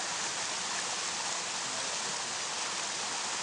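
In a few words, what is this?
stream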